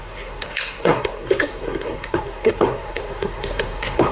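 A camera being fitted to a metal panorama clamp plate: a string of small clicks and knocks as the camera and plate are handled and pressed together, the loudest about a second in and near the end.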